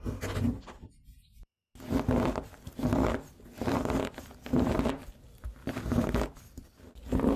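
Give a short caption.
Kitchen knife chopping a block of dark chocolate on a wooden cutting board.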